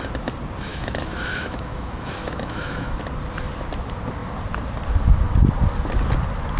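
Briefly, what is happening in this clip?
Manual wheelchair being pushed uphill over pavement.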